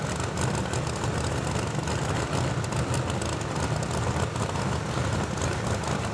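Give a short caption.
Drag racing cars' engines revving hard, the pitch rising and falling sharply during a burnout.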